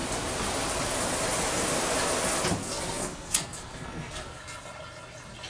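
Shower spray running steadily, then easing off about three seconds in, followed by a sharp click and a few faint ticks.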